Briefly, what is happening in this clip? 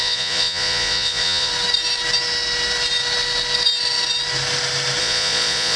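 CNC router spindle running with a steady high whine while its bit cuts into a block of hardwood, the cutting noise shifting as the tool moves along its path.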